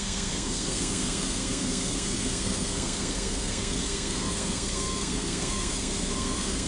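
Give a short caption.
Combine harvester and unloading augers running close by while filling a grain trailer with corn: a loud, steady rushing noise over a low hum.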